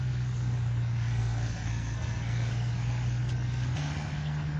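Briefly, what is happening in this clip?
A car driving, heard from inside the cabin: a steady low engine hum over road noise.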